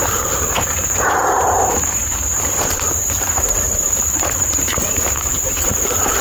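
Footsteps crunching and rustling through leaf litter and brush, with scattered crackles of twigs and a brief louder rustle about a second in. Over it runs a steady, high-pitched drone of insects.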